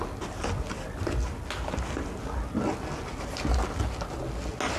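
Cardboard box and packaging handled while unboxing: scattered light knocks, scrapes and rustles of cardboard and plastic wrap, with a sharper click near the end.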